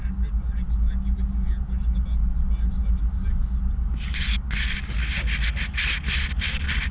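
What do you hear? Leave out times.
Ford 460 V8 pickup engine droning low inside the cab while towing.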